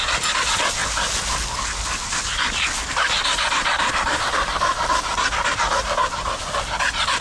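Dog panting, a run of quick repeated breaths, over a low rumble of wind on the microphone.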